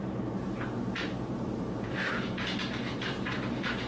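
Soft scuffs and taps of sneakers and hands on an exercise mat, a few early and a quick cluster in the second half as the feet are walked in from a plank, over a low steady room hum.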